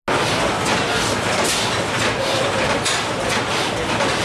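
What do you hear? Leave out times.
Large antique stationary gas engine running, with a steady, fast mechanical clatter of clicks and knocks.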